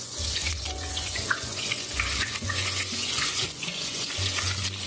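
Sliced onions sizzling as they deep-fry in a pot of hot oil, with a spatula stirring them through the oil.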